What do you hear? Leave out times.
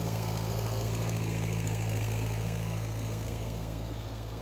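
Old Ford tractor engine running steadily under load while pulling a rotary tiller through the soil.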